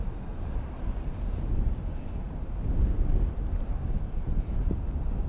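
Jet airliner engines rumbling steadily, with wind buffeting the microphone.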